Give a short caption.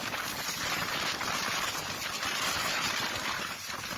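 Wind blowing hard across the microphone of a phone held at the open door of a moving passenger train, with the train's running noise underneath; the noise swells and eases irregularly with no let-up.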